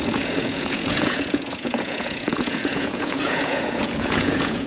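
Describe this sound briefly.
Mountain bike rolling along a dirt singletrack: a steady rush of tyre noise on packed dirt and dry leaves, with scattered clicks and knocks from the bike rattling over the trail.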